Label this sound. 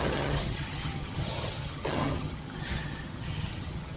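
airsoft rifle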